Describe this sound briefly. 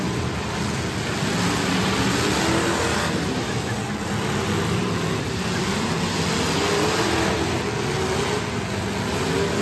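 Several demolition derby cars' engines running and revving at once, their pitches rising and falling as they drive and ram each other on a dirt track.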